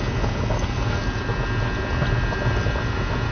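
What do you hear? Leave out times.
Spaghetti being stirred with metal tongs in a stainless steel pot of boiling water on an induction cooktop.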